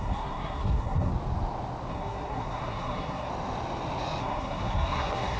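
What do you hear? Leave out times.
Wind rumbling on a body-worn action camera's microphone, with irregular low swells, while the wearer walks along an asphalt road.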